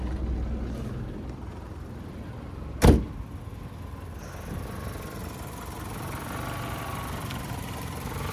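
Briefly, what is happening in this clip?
The Rabbit pickup's swapped-in VW ABA four-cylinder engine running with its throttle body unplugged, the only way it will run now.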